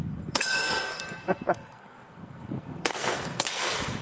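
Suppressed Beretta 21A .22 LR pistol firing: a muffled shot about half a second in, followed by a steel target ringing. Two more shots come about half a second apart near the end, without the ringing.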